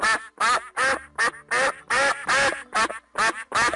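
Duck quacking over and over, a steady run of short, loud quacks at about three a second.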